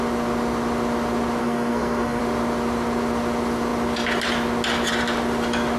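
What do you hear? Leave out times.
Steady machine hum from workshop equipment.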